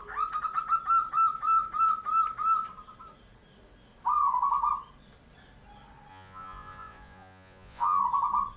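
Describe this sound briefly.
Zebra doves (perkutut) cooing: repeated calls, each a fast run of short staccato notes.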